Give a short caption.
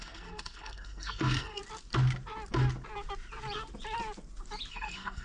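Chickens clucking as a flock feeds.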